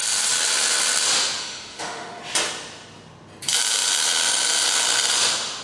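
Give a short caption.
Electric arc welding on steel grill bracing.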